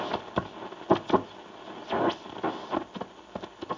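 Philips 461A valve radio on the shortwave band between stations: static hiss broken by many short crackles and bursts as the tuning passes across the band.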